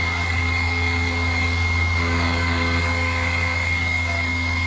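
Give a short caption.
CNC 2417 router's 100-watt spindle running, with a steady high whine, as its engraving bit cuts shallow, slow passes into aluminium plate.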